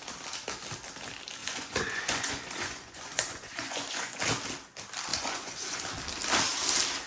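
Plastic dust bag crinkling and rustling as hands work at it around a rolled canvas, with small clicks and taps, and a denser rustle near the end.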